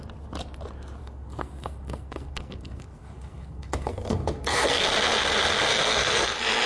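Single-serve personal blender running at full speed for the last three seconds or so, blending coffee with ghee and coconut cream into a frothy emulsion. Before it, quiet clinks of jars and the blender cup being handled.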